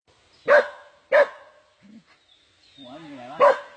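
A dog barks three sharp, loud barks, about a second in, half a second later and just before the end, in distress while held in the coils of a large snake. A wavering voice is heard just before the last bark.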